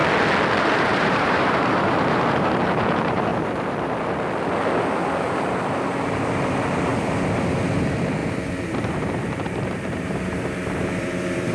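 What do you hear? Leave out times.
A boat's motor running at a steady pitch while under way, with wind rushing over the microphone.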